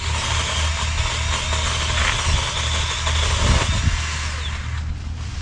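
DeWalt 20V battery pole saw running with a high motor-and-chain whine that starts abruptly, then cuts off about four seconds in and spins down with a short falling whine. A steady low rumble sits underneath.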